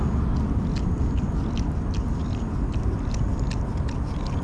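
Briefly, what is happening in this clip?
Orange-and-white cat being stroked close to the microphone: a steady low purr, with many small clicks and rasps as it rubs its face against the hand and licks it with its rough tongue.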